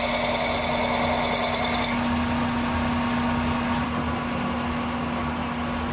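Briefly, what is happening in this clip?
Metal lathe running with a steady hum while a boring bar cuts a tapered centre hole in a spinning ash wagon-hub block.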